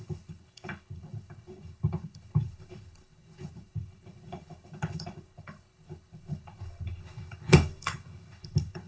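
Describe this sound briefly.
Hands reassembling a camera's parts.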